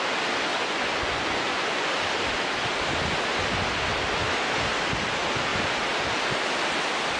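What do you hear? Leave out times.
Rio Grande whitewater rapids rushing in a steady hiss.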